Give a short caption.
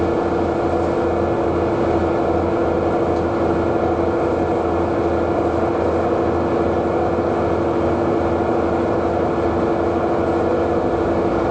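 Diesel engine of a passing coastal sand-carrying ship: a steady low drone with a constant hum.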